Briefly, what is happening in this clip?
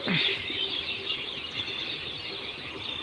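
Many small birds chirping at once in the background, a dense, steady chatter.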